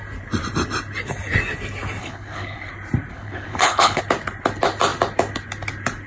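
A baby clapping her hands: a quick run of about a dozen claps, roughly six a second, starting a little past halfway and lasting about two seconds.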